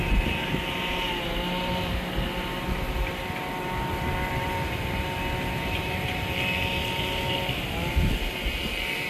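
A distant engine droning steadily, its pitch dipping briefly twice, over low gusty rumble of wind on the microphone.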